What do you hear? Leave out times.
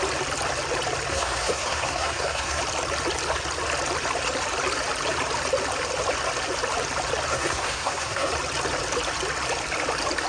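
Water of a stream running steadily, an even, unbroken flow.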